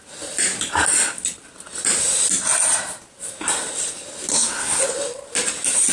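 Close-up eating sounds of spicy ramen noodles: repeated slurps and sharp, airy breaths drawn in through the mouth, with a few light clicks of forks on plates.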